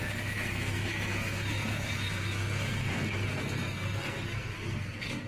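A steady low mechanical hum runs throughout over a broad hiss, with a few sharp clicks about five seconds in.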